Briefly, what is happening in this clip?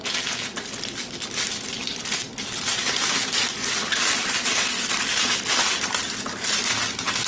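Plastic packaging around a computer speaker crinkling and crackling steadily as it is handled and unwrapped.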